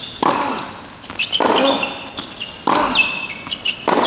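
A tennis rally: four racket strikes on the ball, about a second and a quarter apart, as the two players trade groundstrokes. Between the shots come short high squeaks of shoes on the hard court.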